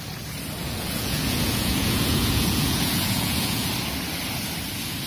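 Seawater surge rushing and foaming through a narrow channel between rocks, swelling over the first second or so and easing slightly near the end.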